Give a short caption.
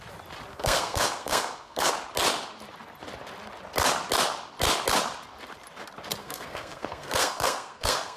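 Production-division semi-automatic pistol fired in quick pairs and short strings of two to four shots, with brief pauses between strings. Each shot cracks sharply and rings briefly afterwards.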